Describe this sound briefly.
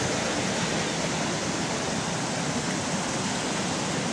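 Steady rush of a flood-swollen creek, its muddy water running high and fast.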